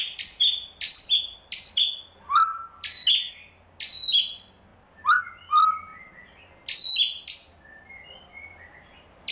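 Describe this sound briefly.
White-rumped shama singing.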